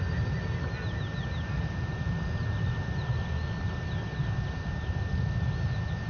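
Small birds giving short, falling chirps over a low, gusting rumble of wind on the microphone, with a steady high-pitched whine underneath.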